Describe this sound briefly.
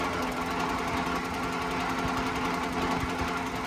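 Small Briggs & Stratton engine on a Sensation commercial push mower running.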